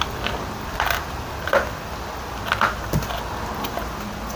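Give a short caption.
A handful of short, irregular light clicks and taps over a quiet background.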